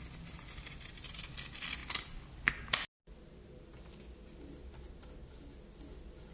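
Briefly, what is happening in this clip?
Scissors cutting through leather: a few short, sharp snips.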